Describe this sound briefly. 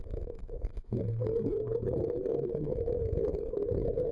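Muffled underwater sound picked up by a camera in a waterproof housing: a steady wavering drone over a low rumble, with scattered clicks and knocks.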